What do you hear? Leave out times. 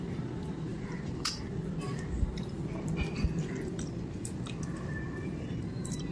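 Close-up mouth sounds of eating khichdi by hand: chewing, wet lip smacks and finger-licking, heard as scattered short clicks over a steady low hum.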